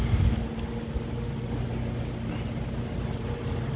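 A steady low machine hum and rumble, with a few louder bumps in the first half second.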